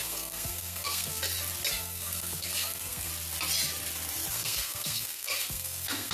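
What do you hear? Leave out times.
Fried rice sizzling in a dark steel wok while a metal wok spatula stirs and tosses it, scraping and clacking against the pan many times.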